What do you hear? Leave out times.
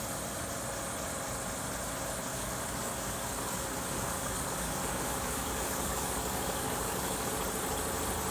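Diesel engine of a DAF XF106 460 tractor unit, a PACCAR MX-13, idling steadily.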